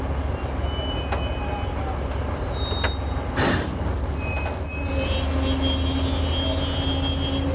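A 225-ton crawler crane's engine running steadily under load as the crane works, with thin high metallic squeals from the machine and a short sharp burst of noise about three and a half seconds in.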